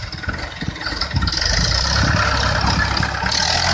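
Mahindra 575 DI tractor's diesel engine working under load as it hauls a heavy hay trailer out of a muddy dip. The engine grows louder about one and a half seconds in, and a hiss joins near the end.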